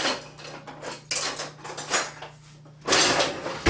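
Metal kitchen utensils clattering and clinking as a utensil drawer is rummaged through for a stirring spoon, in irregular clanks with a louder rattle a little after three seconds in.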